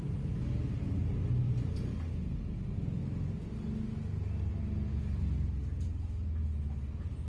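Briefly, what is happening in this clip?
Inside a city bus in slow, stop-start traffic: a steady low rumble of running and road noise.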